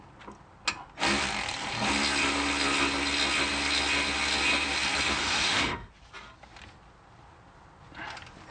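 Cordless power tool running on a front brake caliper bolt in two steady runs, the first lasting about four and a half seconds and the second starting near the end, with a quieter gap and a few clicks between them.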